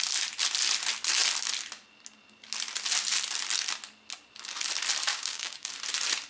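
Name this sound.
packaging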